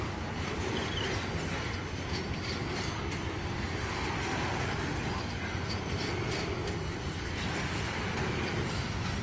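Intermodal freight train rolling past close by, truck trailers on flatcars: a steady rumble of cars and wheels with repeated sharp clicks as the wheels pass over the rail joints.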